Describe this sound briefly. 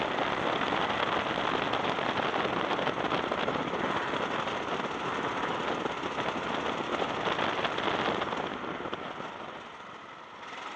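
Racing go-kart engine running hard on the track.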